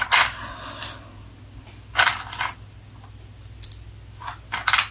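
Small plastic buttons clicking against each other and the plastic organizer box as they are picked out by hand: a handful of faint, scattered clicks, the loudest just after the start and a small cluster near the end.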